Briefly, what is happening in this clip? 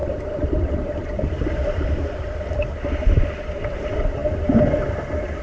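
Underwater pool sound heard through the water: bubbling and churning from finned swimmers grappling, over a steady hum, with a few sharp knocks.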